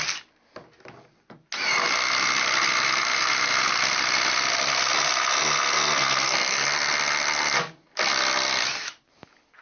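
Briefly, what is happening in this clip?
DeWalt DCF840 brushless impact driver hammering under load as it drives a long bit into stacked plywood.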